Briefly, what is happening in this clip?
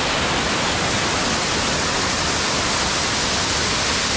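Waterfall pouring over rocks into a churning pool: a steady, loud rush of water.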